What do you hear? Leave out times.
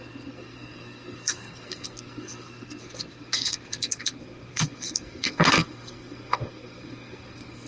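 Scattered small taps, clicks and short crinkly, scratchy rustles of adhesive tape being pulled and pressed by hand onto a Tyvek paper flap on a cutting mat.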